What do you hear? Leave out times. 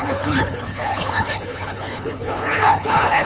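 Overlapping chatter of several voices, the press pack talking and calling out at once, with no single voice clear.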